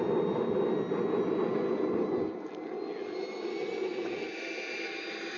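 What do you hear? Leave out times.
Model jet turbine engine starting.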